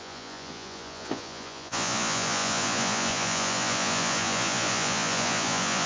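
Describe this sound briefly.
Water cascading over a stone weir in a mountain stream.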